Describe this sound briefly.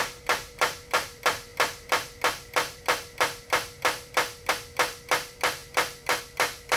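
Mortar jolting table compacting fresh cement mortar in a steel three-prism mold.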